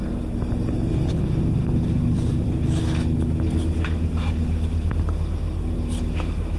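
A steady low machine hum, with a few soft footstep scuffs and one sharp click a little past halfway.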